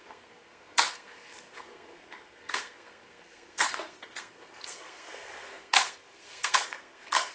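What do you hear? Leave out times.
Hard plastic parts of a Ben 10 Rust Bucket toy playset truck clicking and knocking as it is handled and opened: irregular sharp clicks, sometimes several in quick succession.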